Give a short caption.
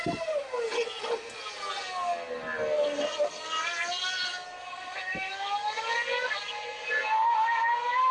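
2011 Formula One cars' 2.4-litre V8 engines running at high revs on track, a continuous high-pitched wail whose pitch slides down and back up a couple of times as the cars brake and accelerate.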